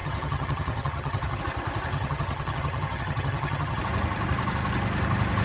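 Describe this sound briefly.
A small truck drives past on the road.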